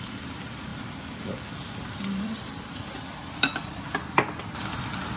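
Two wagyu steaks frying in olive oil in a 12-inch cast iron pan: a steady sizzling hiss, with a few sharp clicks about two-thirds of the way through.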